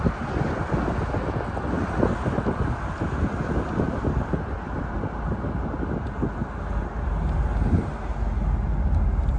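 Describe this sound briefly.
A 1998 Bentley Azure convertible on the move.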